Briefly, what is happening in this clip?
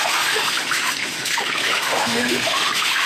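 Water splashing and sloshing as a small nonstick pan is dipped and swirled in shallow lake water to rinse it out, a run of quick irregular splashes.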